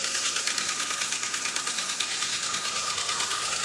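Ford truck engine running with a rapid, even knocking and a steady high whine over it: the noise the owner asks about as a sign that something is wrong with the engine.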